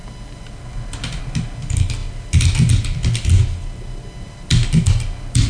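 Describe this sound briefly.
Typing on a computer keyboard: fast runs of key clicks in spurts, with short pauses between them.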